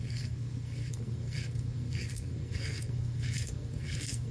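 Bevel double-edge safety razor scraping through stubble on a lathered neck in short, faint downward strokes, about two a second, over a low steady hum.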